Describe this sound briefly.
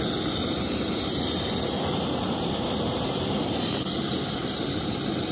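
Coleman Peak1 backpacking canister stove burning under a small pot of water, a steady gas hiss, with two faint ticks.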